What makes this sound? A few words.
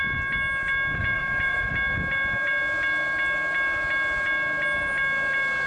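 crossing bell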